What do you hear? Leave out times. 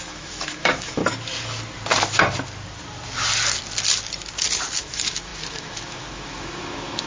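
Crinkling and rustling of an adhesive vinyl sticker sheet and its backing as it is handled, pressed down and smoothed by hand. A few sharper clicks and taps come in among the rustles.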